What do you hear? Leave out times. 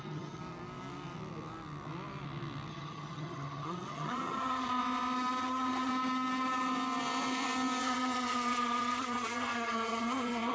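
Radio-controlled racing boats running at speed, their small engines giving a high buzz.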